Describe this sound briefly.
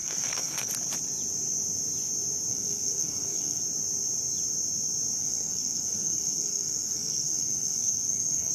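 Steady chorus of crickets: one continuous high-pitched trill that holds at an even level.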